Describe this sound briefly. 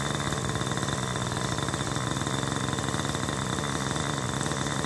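Raptor 50 RC helicopter's .50-size two-stroke glow engine idling steadily on the ground, with a steady high whine running alongside.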